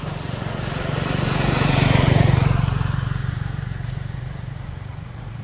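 A motor vehicle drives past on the road, its engine getting louder to a peak a little over two seconds in, then fading away.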